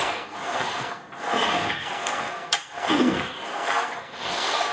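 Heavy, strained breathing while bench-pressing a barbell: loud rasping breaths in and out, about one a second, with a short voiced grunt about three seconds in.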